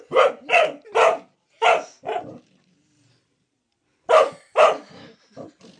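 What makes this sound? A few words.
dog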